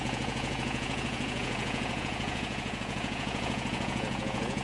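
An engine idling steadily, with a rapid, even firing rhythm.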